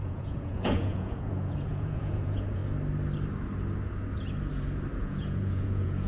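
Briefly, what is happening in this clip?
Street traffic: a steady low engine hum.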